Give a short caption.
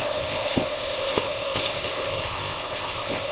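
Scattered clicks and knocks of the ash vacuum being handled.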